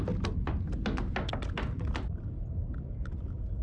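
Quick, irregular sharp taps and clicks as a just-caught fluke is brought up and handled on wooden pier boards, densest for about the first two seconds, then only a few scattered ones.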